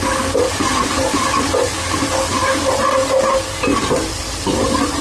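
Sliced onions sizzling in hot oil as they are fried to brown for a sambar tempering, stirred with a steel spoon that scrapes and knocks against the pan a few times.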